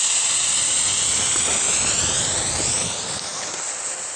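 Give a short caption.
Scattered clicks and scuffs of the mortar tube and fuse being handled on gritty ground.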